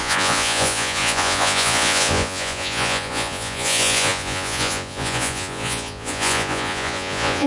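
Clear plastic poly bag around a packaged baseball jersey crinkling as it is handled and moved across a table, with a sharp thump about two seconds in and a louder burst of crinkling around four seconds.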